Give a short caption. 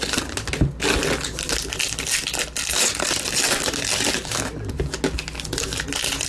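Foil trading-card packs (Panini Contenders basketball) being torn open and their wrappers crinkled, over and over, with short pauses between packs.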